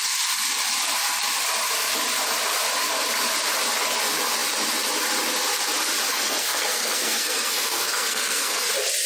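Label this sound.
water tap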